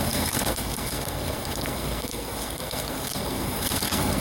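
Small wood campfire crackling, with irregular sharp pops and snaps from the burning sticks.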